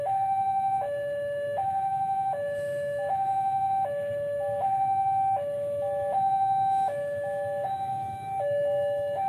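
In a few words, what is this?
level crossing alarm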